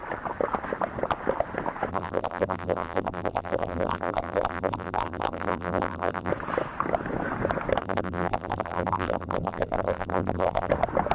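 Hooves of several horses clip-clopping along a dirt forest track, a dense, irregular patter of hoofbeats several times a second.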